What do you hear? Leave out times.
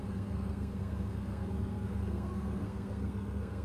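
A kitchen appliance fan running: a steady low hum with a held tone that does not change.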